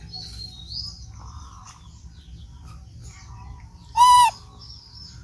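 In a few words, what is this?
monkey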